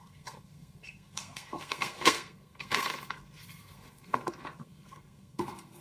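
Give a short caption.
A cardboard shipping box being unpacked by hand: packing tape cut and torn, flaps pulled open, paper rustling and a product box lifted out. It comes as irregular rustles, scrapes and knocks.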